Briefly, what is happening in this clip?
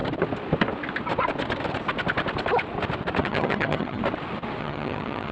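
Rapid, irregular strokes of hand work rubbing or scraping across a wooden board.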